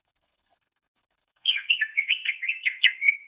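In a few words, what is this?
leafbird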